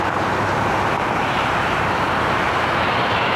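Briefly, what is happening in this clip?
Twin-engine jet airliner's engines running on the ground: a steady rush of jet noise with faint high whining tones.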